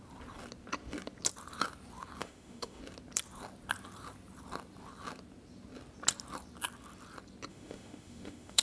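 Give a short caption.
Close-miked crunching of a chunk of dry, non-roasted nakumatt clay being bitten and chewed.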